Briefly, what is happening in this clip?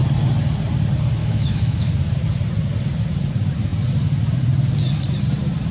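Outdoor ambience.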